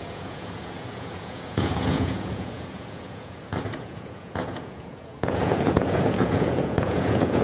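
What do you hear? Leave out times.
Fireworks display.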